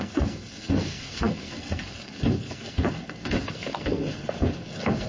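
Irregular knocks and thuds, about a dozen at roughly two a second, from passengers and bags moving about a boat as it fills.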